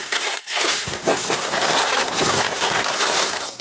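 Crisp crinkling rustle of a stiff organza saree, woven with gold and silver zari, being unfolded and spread out by hand, with paper crackling beside it; it dies down near the end.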